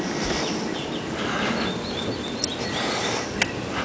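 Outdoor background ambience with faint bird chirps over a steady hiss. Two sharp clicks come about two and a half and three and a half seconds in.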